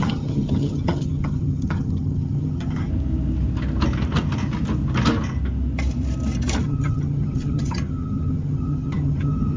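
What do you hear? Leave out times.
Hydraulic excavator's diesel engine running steadily under load while its bucket digs a trench.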